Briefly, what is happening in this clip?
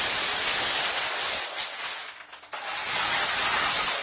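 Thousands of small plastic dominoes toppling in a chain reaction: a dense, continuous clatter.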